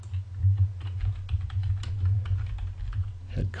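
Typing on a computer keyboard: a quick run of keystrokes lasting about three seconds, over a steady low hum.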